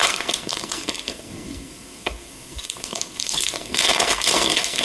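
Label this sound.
card pack wrapper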